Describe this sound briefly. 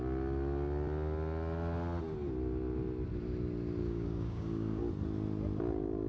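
Single-cylinder sport motorcycle engine accelerating hard through the gears.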